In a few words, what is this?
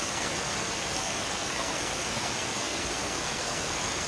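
river rapids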